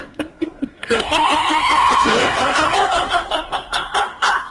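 A man laughing loudly in quick rhythmic bursts: short chuckles at first, then a long, hearty run of laughter.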